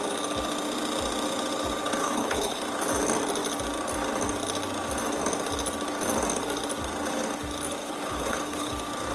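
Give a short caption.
Electric hand mixer running steadily at speed, its wire beaters whipping egg whites and sugar into meringue in a glass bowl.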